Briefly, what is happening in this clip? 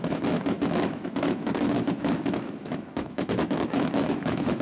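Aerial firework shells bursting in a dense, continuous barrage: many sharp bangs close together with crackling, and no break.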